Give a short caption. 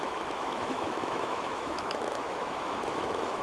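Creek riffle running over stones.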